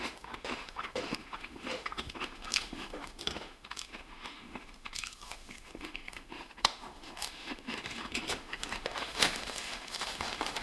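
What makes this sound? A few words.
chewing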